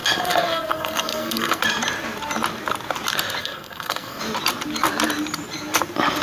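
Screwdriver tightening the screw that holds a scooter's air filter element: scattered, irregular light clicks and taps of the tool's metal on the screw and housing.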